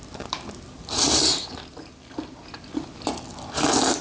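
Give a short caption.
Close-up eating sounds.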